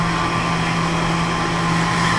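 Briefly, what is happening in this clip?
Dive boat's engine running steadily under way, a constant low drone with the rush of wind and water over it.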